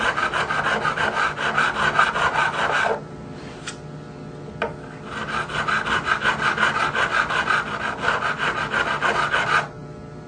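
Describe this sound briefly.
A curved fret-crowning file rasping back and forth across a guitar's metal fret wire in four long bouts of quick strokes, with brief pauses and a few light clicks of the tool between them: the sides of each levelled fret are being rounded off to recrown it.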